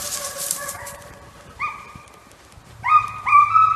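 Deer hounds baying. A long drawn-out howl fades out over the first second, a short bay comes about two seconds in, and two louder bays follow near the end.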